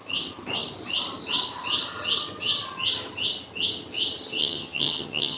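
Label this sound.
bird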